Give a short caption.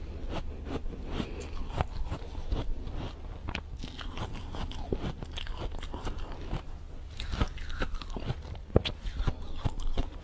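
A mouthful of frozen ice from an ice cake being bitten and chewed: a close run of crisp crunches and cracks as the ice breaks between the teeth.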